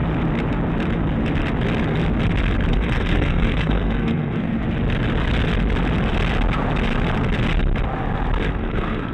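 Steady loud driving noise of a car heard from inside the cabin: engine hum under heavy road and wind noise, with no clear impact.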